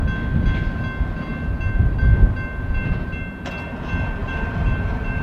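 Railroad crossing warning bell ringing faintly in a steady repeating pattern over a low rumble. A single sharp click about three seconds in comes as the crossing gate arm starts to rise.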